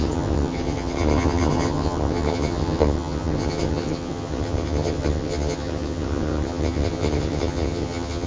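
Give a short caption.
Caran d'Ache Luminance coloured pencil shading on paper: soft scratching strokes that swell and fade irregularly as the pencil is worked back and forth.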